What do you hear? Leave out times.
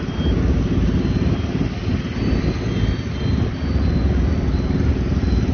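Street traffic noise, mostly motorbike engines running past on a busy city road, with a heavy low rumble throughout.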